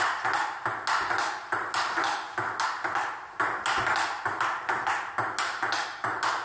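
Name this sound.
table tennis ball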